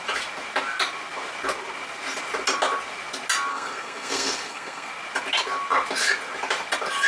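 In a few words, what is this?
hand movements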